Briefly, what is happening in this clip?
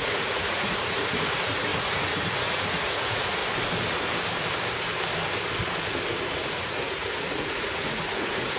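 Roco HO-scale ÖBB 1044 model locomotive and its coaches running laps on the track: a steady whirring rush from the small electric motor and the metal wheels rolling on the rails.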